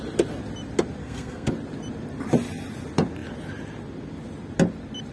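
About six sharp clicks at irregular intervals over a steady low background hum: the probe of a paint thickness gauge being set against a car's body panels for readings.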